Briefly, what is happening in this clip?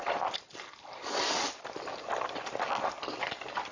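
A person eating close to the microphone: wet chewing of ramyeon noodles and rice, broken by a few loud slurps.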